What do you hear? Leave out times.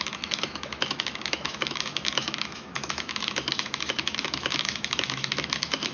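Fast continuous typing on a KBD Craft Adam, a Lego-built mechanical keyboard with linear switches: a dense stream of poppy keystroke clacks.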